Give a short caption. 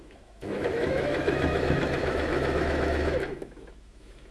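Domestic sewing machine stitching elastic onto a knit bodysuit's leg edge, running in short bursts.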